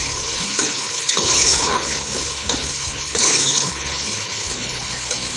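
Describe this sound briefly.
Onion and tomato masala sizzling as it fries in oil in an aluminium pot, stirred with a steel spoon.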